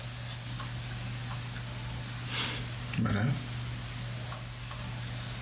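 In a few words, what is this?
cricket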